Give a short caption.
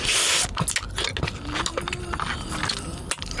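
Plastic candy wrapper crinkling and a Super Soda candy being bitten and chewed close to the microphone: irregular sharp crackles and crunches over a steady hiss.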